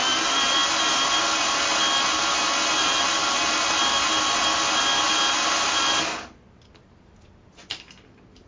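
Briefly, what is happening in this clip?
Electric drill spinning the crankshaft of a rebuilt 3.0L V6 to try to prime its oil pump.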